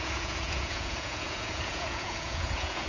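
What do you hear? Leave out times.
Electric drive motor of a radio-controlled toy bulldozer running as it crawls on its tracks through mud, over a steady hiss and an uneven low rumble.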